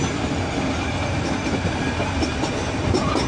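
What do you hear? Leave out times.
Nilgiri Mountain Railway metre-gauge train running along the track.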